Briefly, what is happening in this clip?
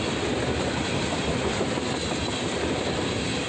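Freight train of tank cars rolling past close by: a loud, steady rumble of steel wheels on the rails, with a thin steady wheel squeal over it.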